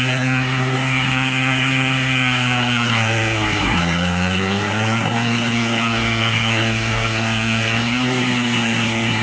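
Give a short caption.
Portable fire pump's engine running hard while it pumps water through the hoses.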